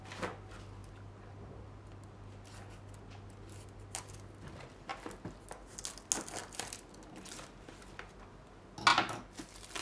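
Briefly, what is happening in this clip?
Plastic shrink-wrap on a small cardboard box being cut with scissors.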